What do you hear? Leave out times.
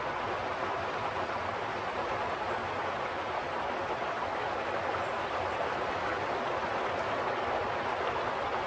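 Steady flowing water: an even wash of noise with no separate splashes or bubbles standing out.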